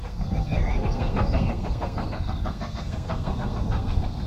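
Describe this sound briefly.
Steam locomotive working a passenger train, heard at a distance.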